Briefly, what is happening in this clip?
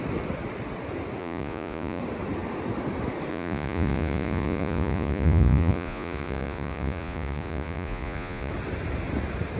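Ocean surf washing onto the beach, a steady rush of noise, with wind buffeting the microphone.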